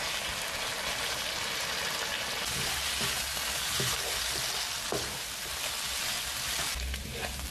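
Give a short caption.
Beef pieces in spiced masala frying and sizzling in a nonstick wok while a spatula stirs and scrapes through them.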